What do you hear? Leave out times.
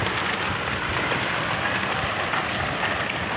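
Heavy hail and rain pelting the ground: a dense, steady hiss shot through with countless small ticks of hailstones striking.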